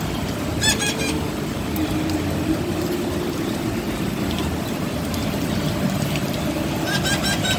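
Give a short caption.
Heavy rain pouring down steadily.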